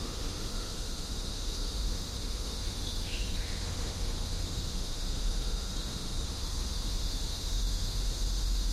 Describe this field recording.
in the Park, Birds sound, Cicada cry, traffic sound, The plane flew through